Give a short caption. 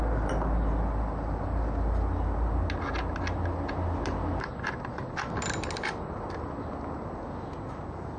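Scattered light metal clicks and knocks as a Jetstream steel handlepost stem is fitted onto a Dahon folding bike's steerer and its bolt is worked with a hex key.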